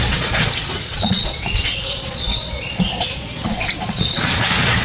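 Short high whistled notes from birds, stepping between a few pitches, over outdoor background noise. A brief rustling noise comes near the end.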